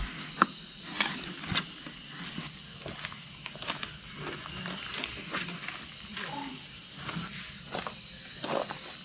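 Insects trilling in one steady, high, unbroken drone, with scattered light crackles and ticks close by.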